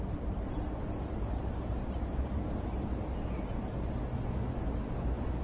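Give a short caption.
City park ambience.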